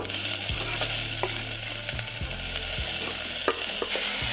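Chopped onion sizzling steadily in hot olive oil in a stainless-steel saucepan. The sizzle sets in suddenly, with a few light knocks against the pan.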